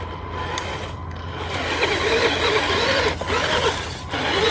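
Radio-controlled Tamiya King Hauler truck's electric motor and gearbox whirring as it drives over rough ground. The whir gets louder about two seconds in and rises and falls in pitch with the throttle, dropping out briefly twice near the end.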